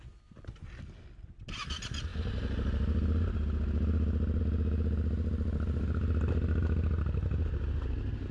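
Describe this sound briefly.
Motorcycle engine running loud under load on an off-road climb, its revs rising and falling.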